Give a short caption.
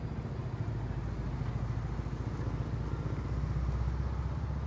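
Steady drone of road vehicles on the move.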